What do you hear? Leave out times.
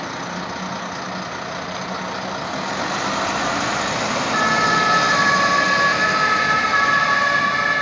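Fire trucks' engines running as the vehicles pull out and drive off.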